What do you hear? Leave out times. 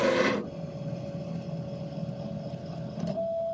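Makera Carvera desktop CNC mill running its automatic tool change to the 3.175 mm single-flute spiral bit, its motors moving the spindle head.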